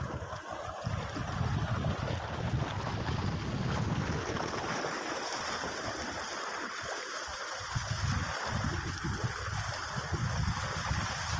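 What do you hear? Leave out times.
Tubewell water gushing from a pipe into an irrigation channel: a steady rushing splash.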